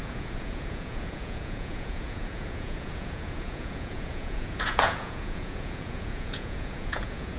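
Steady low rumble with a few sharp clicks from hand tools and the plastic engine undertray being handled: a brief scrape about four and a half seconds in, then two quick clicks.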